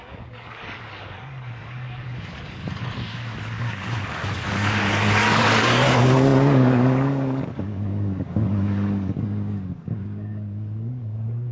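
Rally car approaching on a gravel stage at speed, its engine rising to a peak as it passes close about five and a half seconds in, tyres spraying and crunching gravel. As it pulls away the engine note breaks briefly a few times, then keeps running more quietly.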